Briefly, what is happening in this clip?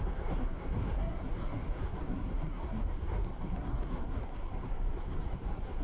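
Steady low rush of wind and road noise on a Suzuki scooter riding at road speed.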